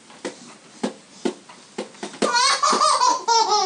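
A string of light knocks, about two a second, then a baby laughing in short bursts through the second half.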